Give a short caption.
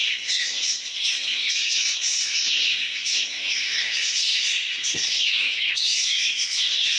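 A group of caged zebra finches calling: a dense, continuous chatter of short, high overlapping chirps, with a couple of light taps.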